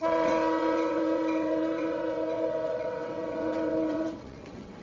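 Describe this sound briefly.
EMD GP10 diesel locomotive's multi-chime air horn sounding long blasts with short blasts between.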